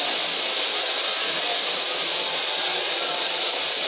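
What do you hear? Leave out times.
Steady, even hiss, strongest in the high range, with no other clear sound standing out.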